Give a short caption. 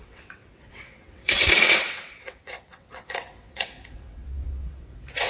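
Parts of a sewing machine's two-way cotton stand, plastic spool discs and metal arm and rods, handled and fitted by hand.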